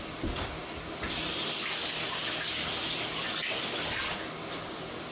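Water running from a tap while hands are rinsed under it, starting about a second in and shut off after about three seconds.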